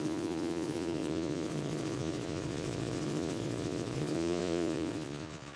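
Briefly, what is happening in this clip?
Judd GV10 3.5-litre naturally aspirated V10 of a Lola T92/10 Group C car being warmed up while stationary: it idles.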